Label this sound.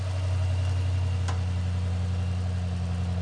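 car engine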